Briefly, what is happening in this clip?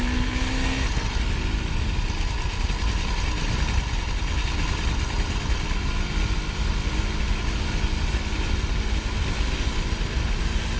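1988 MZ ETZ 250's single-cylinder two-stroke engine under way, heard onboard.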